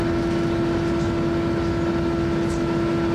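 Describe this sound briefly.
Diesel railcar running at speed, heard from inside the carriage: a steady engine whine over a constant rumble.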